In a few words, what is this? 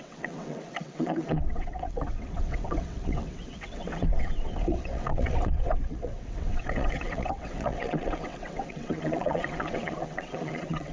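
kayak paddle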